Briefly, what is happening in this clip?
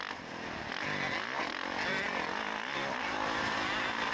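Dirt bike engine heard from the rider's own bike while riding a motocross track, its pitch rising and falling as the throttle is opened and closed, with frequent brief drops between pulls.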